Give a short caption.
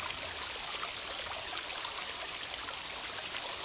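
Small woodland stream running over rocks, a steady rush of water picked up by a trail camera's microphone.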